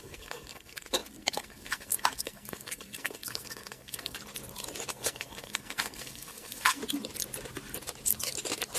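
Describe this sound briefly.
Close-miked eating: crisp puri chaat topped with yogurt, chutney and sev being chewed and crunched with the mouth near the microphone, in irregular crackles and clicks, with the spoon scraping the plate now and then.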